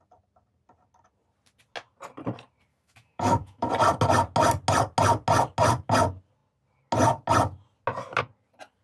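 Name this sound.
file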